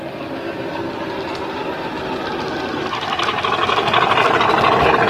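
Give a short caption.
Sound-fitted model Class 50 diesel locomotive: its DCC sound decoder plays the diesel engine through an EM2 speaker as it runs past.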